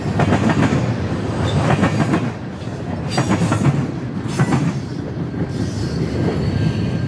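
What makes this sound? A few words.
freight train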